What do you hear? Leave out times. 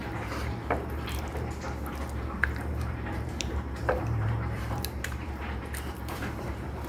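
Raw chicken breast squelching wetly as gloved hands rub it in an oily spice marinade, with a few small clicks and a steady low hum underneath.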